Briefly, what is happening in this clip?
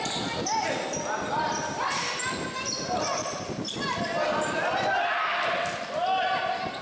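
Basketball bouncing on a gym court during play, with players and onlookers shouting in an echoing hall.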